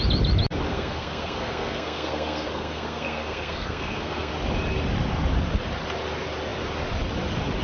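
Wind rumbling on the microphone with a quick run of about five high chirps from a bird, cut off abruptly under a second in. Then a steady outdoor hiss with a few faint, thin whistled bird notes and one short high chirp near the end.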